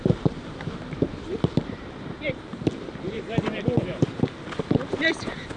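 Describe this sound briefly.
Footfalls of football players running and skipping over a grass pitch in a warm-up drill: irregular sharp steps, some much louder than others, with faint voices in the background.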